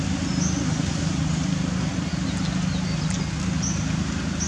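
Outdoor ambience: a steady low drone like a distant engine, with short high chirps now and then.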